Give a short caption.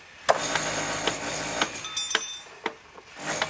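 A hand tool knocking and scraping on bricks.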